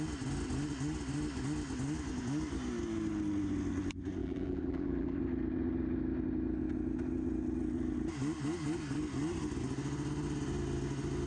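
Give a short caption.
A 2002 Arctic Cat ZR 800 snowmobile's two-stroke twin engine running under way.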